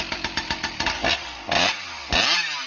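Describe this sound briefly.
Ported Stihl chainsaw with a CPI expansion pipe running at full throttle while cutting through a spruce log.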